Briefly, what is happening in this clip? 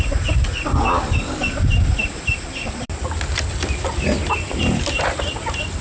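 Chickens clucking.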